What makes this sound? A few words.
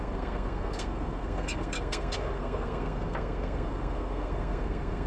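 lifting jack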